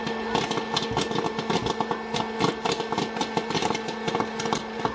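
Presto PopLite hot-air popcorn popper running: its fan motor hums steadily while kernels pop in rapid, irregular clicks and popped corn is blown out of the chute into a stainless steel bowl.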